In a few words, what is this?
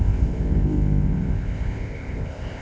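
ocean waves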